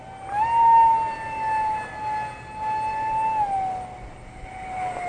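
Eachine F18's 50 mm electric ducted fan whining in flight. Its steady high tone rises in pitch and loudness about half a second in, holds, then drops back about four seconds in.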